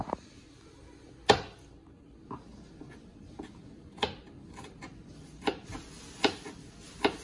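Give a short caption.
Kitchen knife dicing bell pepper on a plastic cutting board.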